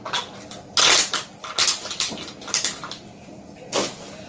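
Ice being chewed: a series of loud crunches over a few seconds, the loudest about a second in.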